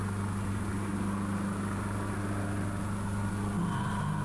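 Steady low engine hum, with a faint higher tone joining near the end.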